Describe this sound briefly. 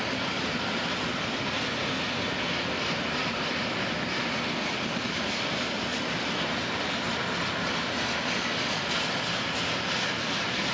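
Freight train of loaded flatcars passing close by, its steel wheels rolling steadily over the rails.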